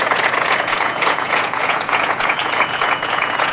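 Crowd applauding: a steady dense patter of many hands clapping.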